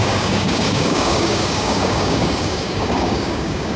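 An Odakyu 8000 series electric train running out of the platform past the listener, its running noise slowly fading as it pulls away.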